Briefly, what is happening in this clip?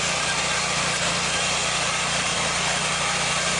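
Small engine of a walk-behind rice reaper running steadily under load as it cuts standing rice.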